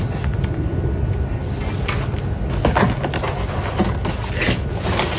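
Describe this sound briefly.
Cardboard shipping box being handled and its flaps folded around a solar panel.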